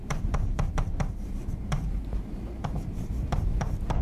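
Chalk writing on a chalkboard: an irregular run of sharp taps and short scrapes, about three to four a second, as a formula is written, over a steady low hum.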